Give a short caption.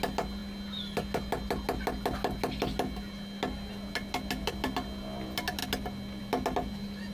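Hammer striking a chisel to carve a soft natural-stone (paras) relief panel.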